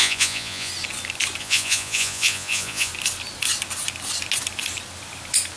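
A small brush scrubbing dust off a MacBook Pro's cooling fan and heatsink: a burst of scratchy bristle noise near the start, then many short scratches and clicks as the brush works over the fan.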